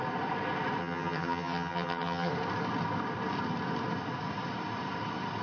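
The Mirage volcano attraction erupting: a loud, steady droning rumble from its fire effects and amplified show soundtrack, easing slightly about four seconds in as the flames die down.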